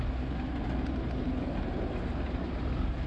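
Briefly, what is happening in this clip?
Fishing boat's engine running steadily, a low even drone.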